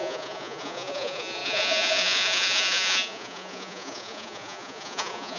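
Air hissing through the wide-open airflow of an Envii Terra RTA as a long draw is taken on its four-coil build fired at 100 W, with a faint whistle; it lasts about three seconds and stops suddenly. A single faint click follows near the end.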